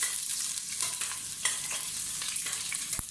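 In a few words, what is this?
frying onions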